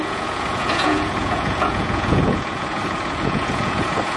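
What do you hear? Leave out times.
New Holland 3230 tractor's three-cylinder diesel engine running steadily while its hydraulic tipping trailer raises and dumps a load of broken stone, with scattered knocks and clatters of stone sliding off.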